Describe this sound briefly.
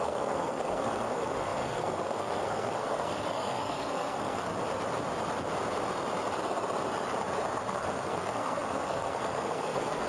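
Intermodal freight train passing close by, its container cars rolling past with a steady noise of wheels on rail.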